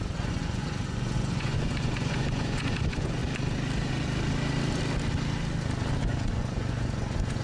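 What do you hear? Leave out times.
Small motorcycle engine running under way as the bike rides over a field track.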